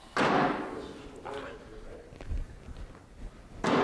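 Two cornhole bags landing on a wooden cornhole board, each a loud thud that rings on in the large, echoing hall. They come about three and a half seconds apart, one shortly after the start and one near the end.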